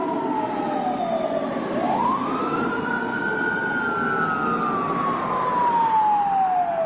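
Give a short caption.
Fire engine's diesel engine running and swelling as the rig pulls out.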